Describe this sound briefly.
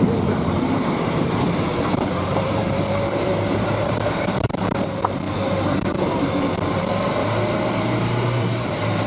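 UAZ off-road vehicle's engine running as it drives along a rough track.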